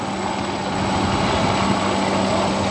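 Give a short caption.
French Navy helicopter hovering low overhead, its rotor and turbine running steadily with a high steady whine above the rotor noise, during a winch hoist over a lifeboat.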